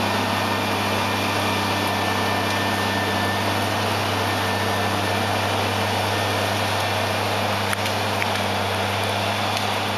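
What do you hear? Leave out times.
Konrad Highlander forestry harvester's diesel engine running steadily at working revs while its hydraulic crane swings the harvester head.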